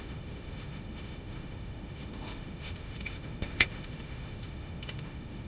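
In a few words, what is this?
handling noise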